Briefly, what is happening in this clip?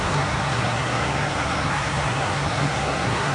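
Steady machine hum with a fan-like whir, unchanging throughout.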